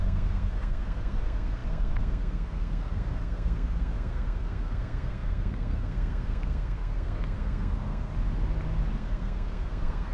boundary stone, Italy, Slovenija - flows and borders
walk around boundary stone at the location between Italy and Slovenija, winds through poplar grove and sea waves softly flow together ... borders ”that are not” ...